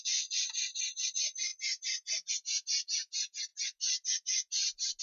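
Games Workshop spray gun spraying primer: a pulsing hiss of air and paint, about six puffs a second, with no break.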